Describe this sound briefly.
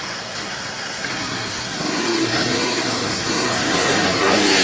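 Steady city street traffic noise.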